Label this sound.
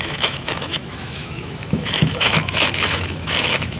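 potting mix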